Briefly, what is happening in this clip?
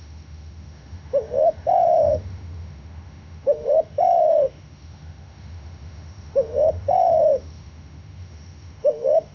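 Spotted dove cooing.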